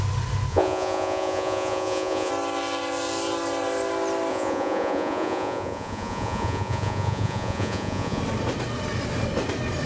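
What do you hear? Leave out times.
An approaching diesel freight locomotive sounds its air horn in the grade-crossing pattern: two long blasts, a short one and a final long one, over the low running of the engine.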